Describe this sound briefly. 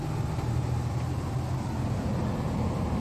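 Renault camper van's engine running while driving, heard from inside the cab: a steady low drone with road and cabin noise.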